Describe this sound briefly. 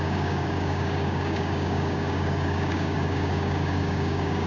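Heavy machinery engines running steadily, a continuous low hum with a steady drone above it.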